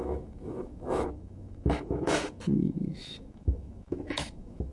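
Pencil scratching short strokes on drawing paper along a plastic set square, with a few light knocks as the set square and ruler are handled.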